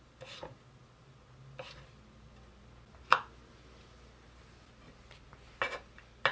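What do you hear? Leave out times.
Chef's knife chopping mandarin peel on a wooden cutting board, mincing it finely.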